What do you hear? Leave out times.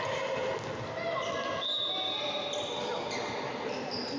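A handball bouncing on a wooden sports-hall floor, with shouting from players and coaches throughout, echoing in a large hall.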